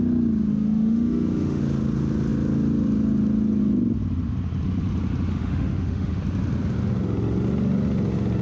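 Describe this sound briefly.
ATV engine running under throttle through mud, its pitch rising and falling in waves as the throttle is worked.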